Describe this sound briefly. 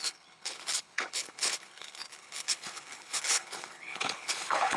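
Long wooden poles dropped one at a time onto dry leaf litter.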